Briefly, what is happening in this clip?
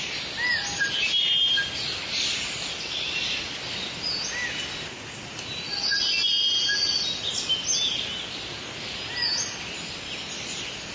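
Birds chirping and singing over a steady outdoor background.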